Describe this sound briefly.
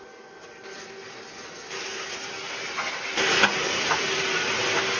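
Sliced onions and carrots sizzling in hot oil in a saucepan. The sizzle builds as the vegetables go in and is stirred.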